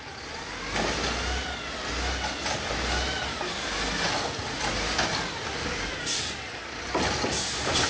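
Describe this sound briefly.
Garbage truck engine on a Heil Mini Rapid Rail side loader, revved in neutral, its pitch rising and falling again and again. A few short sharp sounds cut in along the way.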